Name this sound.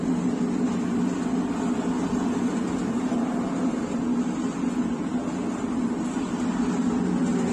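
electric motor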